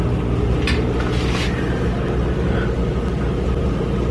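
Steady low electrical hum of an aquarium filter motor, with a short hiss about one and a half seconds in.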